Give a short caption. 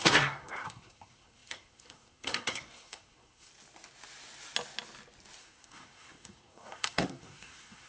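Close handling noise: a string of clicks and knocks.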